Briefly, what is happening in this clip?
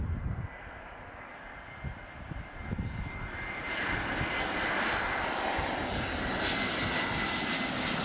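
Airbus A320 airliner on final approach with gear down, its jet engine noise swelling from a distant hum to loud as it passes low overhead.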